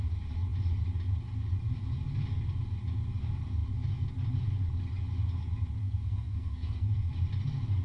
Vabalai, Lithuania, fence at pump station
contact microphones on a fence at pump station